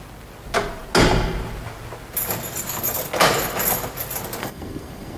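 A click and a door-like clunk about a second in, then keys jangling for about two seconds, with a sharp click in the middle.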